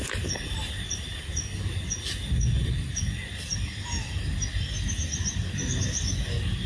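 Forest ambience: a steady insect drone and a short high chirp repeating about twice a second, which breaks into a quick run of chirps near the end. Under it runs a low rumble, loudest about two and a half seconds in, and there is one sharp click just after the start.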